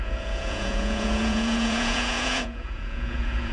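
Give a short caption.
BMW 340i's B58 3.0-litre turbocharged straight-six exhaust, heard right at the tailpipe, accelerating hard again and again: the pitch climbs and drops back at each upshift, with a few short sharp cracks between pulls.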